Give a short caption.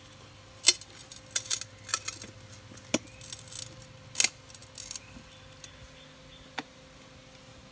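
Steel screwdriver clinking and scraping against a Honda Metro scooter's metal wheel rim while prying a new tire's bead over the rim edge: irregular sharp clicks, some in quick clusters.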